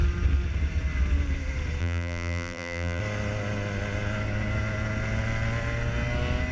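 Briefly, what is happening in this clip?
Rotax Junior Max 125cc two-stroke kart engine at racing revs, heard onboard from the driver's own kart.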